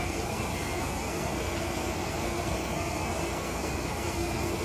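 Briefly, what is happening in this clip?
Motorised paddy threshing and cleaning machine running steadily, an unbroken mechanical drone with a constant hum as it threshes and cleans the rice.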